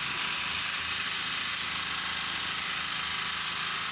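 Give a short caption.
Engine-driven portable drum concrete mixer running steadily at a constant speed.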